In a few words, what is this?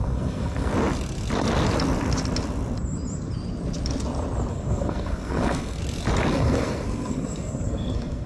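mountain bike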